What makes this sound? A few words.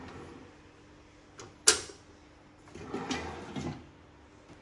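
knocks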